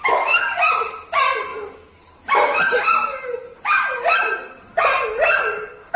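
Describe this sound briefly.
Yellow Labrador retriever puppy barking over and over: about a dozen high-pitched barks in quick succession, often two close together.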